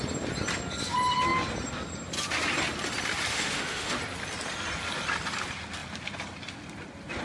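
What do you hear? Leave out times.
A Caterpillar tracked excavator demolishing a brick-and-timber house: the machine runs under continual crashing, cracking and clattering as walls and timbers are pulled down and debris falls.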